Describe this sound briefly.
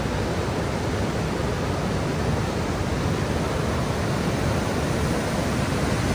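The Niagara River's class 6 whitewater rapids rushing: a steady, unbroken sound of churning water.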